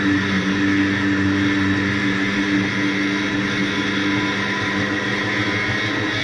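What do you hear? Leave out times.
A 1600cc banger race car's engine heard from inside its stripped cabin, running hard at race speed.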